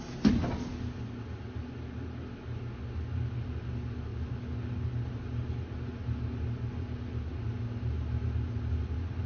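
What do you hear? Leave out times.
Inside a 2019 ThyssenKrupp traction elevator car: a short beep as a car-panel floor button is pressed.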